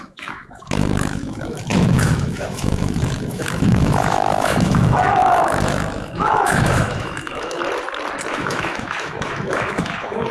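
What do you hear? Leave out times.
Indistinct voices in a large, echoing sports hall, with scattered thuds and taps.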